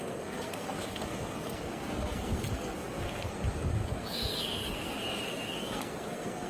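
Shallow river water running and sloshing around hands and legs wading among grass stems, with a few light clicks and low bumps. Around the middle, a high whistle-like tone falls and then holds for about a second and a half.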